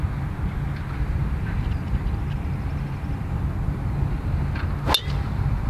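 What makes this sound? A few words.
golf club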